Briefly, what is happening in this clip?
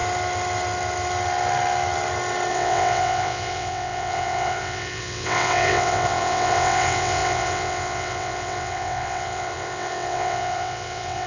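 CNC router spindle milling a brass plate with a small end mill: a steady, high-pitched cutting whine over the motor's hum.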